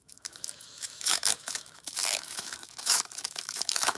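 Foil wrapper of a hockey card pack being torn open and crinkled by hand: irregular crackling tears, loudest in several bursts through the middle.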